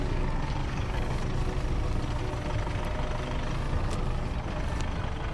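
Mitsubishi L200 pickup's diesel engine running steadily at low speed, with a few sharp clicks.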